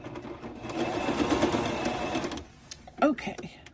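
Singer electric sewing machine running a straight stitch through layered fabric scraps. It builds up over the first second, runs steadily and then stops after about two and a half seconds. A brief voice sound follows near the end.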